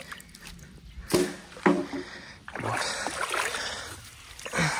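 Water splashing and sloshing as a wading person pulls apart a stake-and-branch fish fence in a river, with two short sharp knocks a little over a second in.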